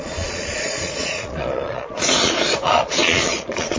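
Hands tearing and rubbing meat apart from a steamed sheep's head, with two short, louder breathy sounds about two and three seconds in.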